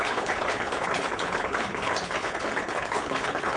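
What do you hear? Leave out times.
Audience applauding steadily, a dense round of many hands clapping.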